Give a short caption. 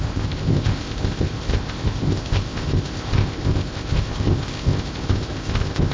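Heavy rain hitting a moving vehicle's windshield and roof in many scattered small taps, over a steady low rumble of the vehicle running on the wet road.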